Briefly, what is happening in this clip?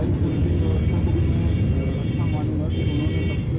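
A man talking outdoors over a loud, steady low rumble of road traffic.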